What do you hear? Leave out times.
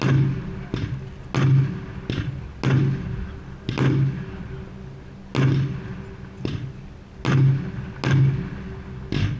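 Aerial firework shells bursting overhead.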